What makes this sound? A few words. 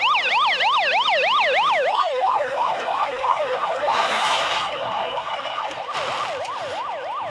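police siren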